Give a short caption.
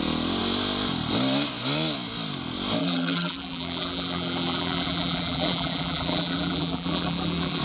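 Honda CRF250X's single-cylinder four-stroke engine running on the move, its revs rising and falling with the throttle.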